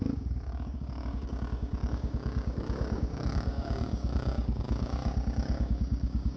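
Yamaha sport quad's engine idling, a steady low putter of about eight pulses a second.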